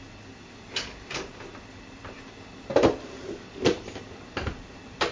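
Plastic food storage container being handled and shut: a series of sharp plastic clicks and snaps as the lid is pressed on and its clip-lock latches are closed, the loudest ones in the second half.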